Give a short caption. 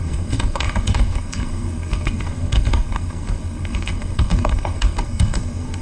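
Computer keyboard typing in irregular runs of key clicks over a low steady hum.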